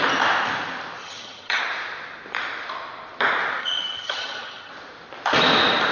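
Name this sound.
table tennis ball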